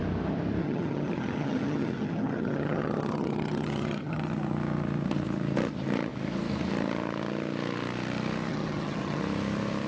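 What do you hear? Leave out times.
Small minibike engines revving hard in a drag race, their pitch climbing and falling again and again.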